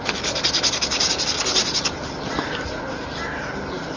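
Sandpaper rubbed by hand back and forth over the outside of a white sheath tube in quick, even strokes, scuffing off its glossy surface. The sanding stops about two seconds in.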